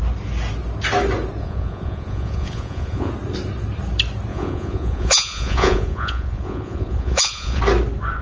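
Two sharp, loud snaps about two seconds apart in the second half as large frogs lunge and snatch food held in the fingers, with softer scuffling and rustling between them.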